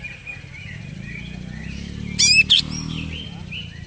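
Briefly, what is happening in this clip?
Cucak ijo (green leafbird) singing in its cage, worked up.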